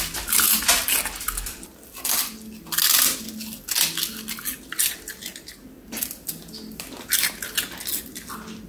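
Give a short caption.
Shiba Inu biting and chewing a hard dried chew treat held in a hand, with irregular sharp crunches and tearing sounds, plus a plastic bag crinkling.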